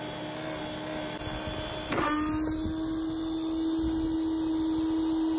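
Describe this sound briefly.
A Campbell & Hausfeld 1300 PSI electric pressure washer's motor and pump start up and run with a steady whine.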